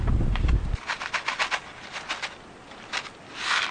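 A low rumble in the first second, then light crinkling clicks and a short rustle near the end as a child handles watermelon seeds and pushes them into potting soil in plastic pots.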